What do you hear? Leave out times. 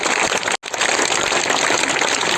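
A large crowd of schoolchildren clapping steadily and continuously, a dense patter of many hands.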